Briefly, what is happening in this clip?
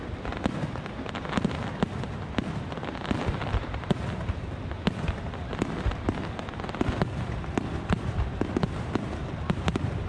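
Aerial firework shells bursting in a rapid volley.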